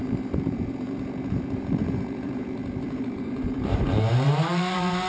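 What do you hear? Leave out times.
Huztl MS660-clone 99cc two-stroke chainsaw on a chainsaw mill, idling.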